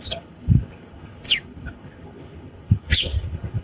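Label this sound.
sparrow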